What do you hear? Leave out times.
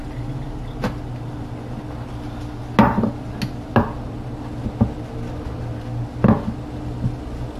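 Wet kitchen handling sounds as raw chicken and its packaging are worked over a bowl, over a steady low hum. Several sharp knocks stand out.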